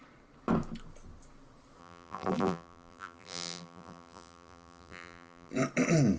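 A man's short wordless vocal sounds close to the microphone: three brief sounds, the first sudden, the last falling in pitch.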